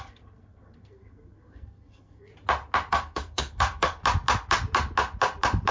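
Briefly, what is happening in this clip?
Hammer blows on a fixing in a brick wall.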